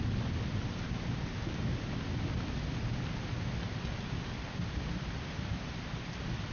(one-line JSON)
{"title": "Colchester, Essex, UK - Thunderstorm over Colchester", "date": "2014-07-13 21:00:00", "latitude": "51.87", "longitude": "0.88", "altitude": "38", "timezone": "Europe/London"}